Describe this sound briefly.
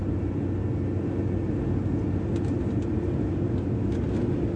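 Steady road and engine noise heard from inside a truck's cab at highway speed.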